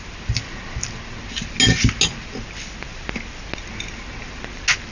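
A table knife clinking and scraping against a ceramic plate as butter is spread on a slice of cake: a handful of light clicks and knocks, the loudest clink just under two seconds in.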